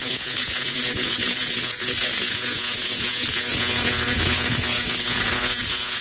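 Tesla coil firing, its sparks arcing off the toroidal top load with a steady electric buzzing crackle.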